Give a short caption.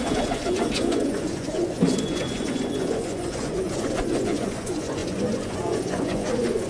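A flock of domestic fancy pigeons cooing, many low coos overlapping into a continuous burbling chorus.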